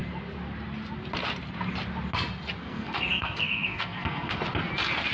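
Basketball bouncing on an asphalt court: several sharp thuds at uneven intervals, the loudest near the end. A brief high squeak comes in the middle.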